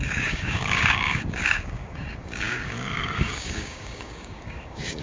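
French bulldog breathing hard in short, repeated huffs, over a steady low rumble. The sound cuts off abruptly near the end.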